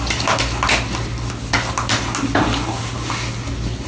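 Hands patting and slapping alcohol-based aftershave onto the face and neck: about five light slaps spread over the first few seconds.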